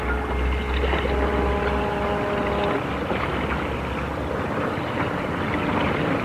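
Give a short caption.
Harbour water rushing and splashing, with ship whistles sounding over it.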